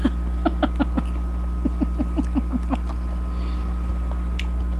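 Close-up chewing of crisp fruit: a run of short, wet crunching clicks, quickest between about two and three seconds in. A steady electrical hum lies underneath.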